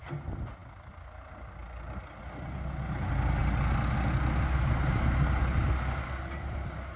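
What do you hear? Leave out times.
Backhoe loader's diesel engine working as the machine pushes and levels gravel with its lowered front bucket.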